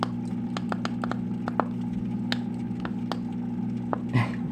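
Light, sharp clicks at an irregular pace, a few a second, over a steady low hum.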